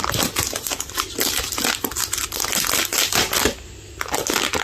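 Clear plastic wrapping around a rolled diamond-painting canvas crinkling as it is handled, a run of quick crackles with a brief pause about four seconds in.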